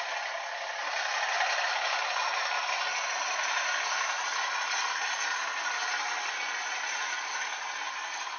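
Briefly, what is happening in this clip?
Sound-fitted 00-scale Bachmann Class 37 model diesel locomotive playing its engine sound through its small onboard speaker.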